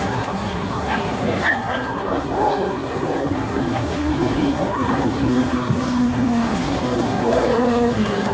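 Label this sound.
dog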